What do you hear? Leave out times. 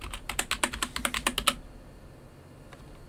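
Scattered light clicks of typing on a keyboard.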